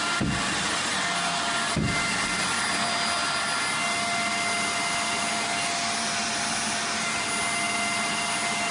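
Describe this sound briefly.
Bagless upright vacuum cleaner running steadily, a motor whine over a rushing hiss. Several sharp knocks stand out.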